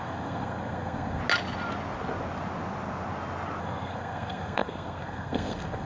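A softball smacking into a leather fielding glove twice, two sharp pops about three seconds apart.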